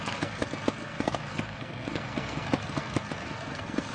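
Trials motorcycle engine idling steadily, with many short, sharp, irregular pops and clicks over the hum.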